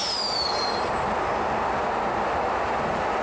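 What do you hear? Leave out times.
Broad Street Line subway car running at speed through the tunnel, heard from inside the car as a steady loud rumble of wheels on rail.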